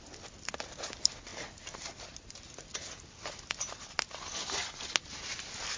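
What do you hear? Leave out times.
Wood campfire crackling, with light metallic clicks and rattles from a folding metal grill grate being handled and unfolded. Scattered sharp clicks.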